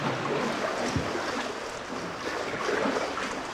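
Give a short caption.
Sea water lapping and splashing against the rock walls of a sea cave, with irregular small slaps and trickles.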